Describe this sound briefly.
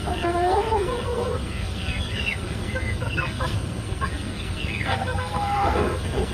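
Young chicken calling repeatedly in short, falling peeps.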